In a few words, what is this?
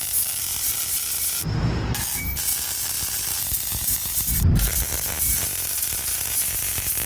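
welder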